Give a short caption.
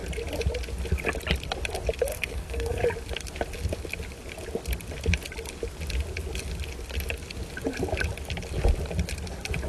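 Underwater ambience: a steady low water rumble with irregular gurgles and many scattered faint clicks and crackles.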